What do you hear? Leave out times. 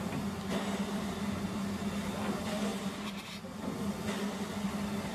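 A 1935 Orenstein & Koppel two-foot-gauge steam locomotive moving slowly.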